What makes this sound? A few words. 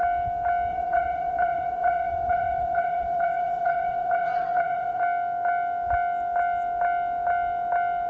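crossing bell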